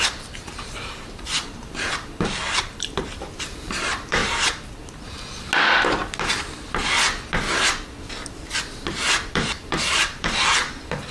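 Steel knife blade mixing two-part wood filler and its hardener on a wooden board: a run of irregular scraping, smearing strokes, about one a second, with a sharper scrape about five and a half seconds in.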